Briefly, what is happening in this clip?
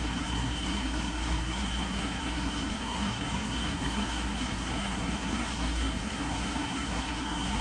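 Procharged Pontiac G8 GT's 6.0-litre V8 idling steadily.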